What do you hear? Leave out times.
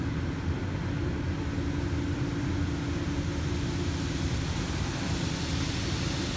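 Automatic car wash heard from inside the car: a steady low rumble and hum of the wash machinery, with water spray hissing on the glass and body.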